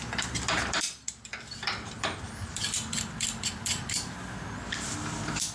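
Metal locking carabiners clicking and clinking against each other as one is clipped around a climbing rope's Munter hitch: a run of sharp, irregular clicks.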